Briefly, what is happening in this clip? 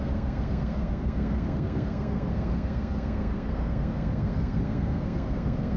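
Steady low rumble of ship engines and machinery, with a faint high whine coming and going over it.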